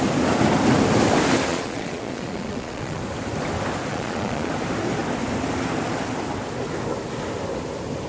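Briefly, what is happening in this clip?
Rough sea waves breaking and washing over rocks.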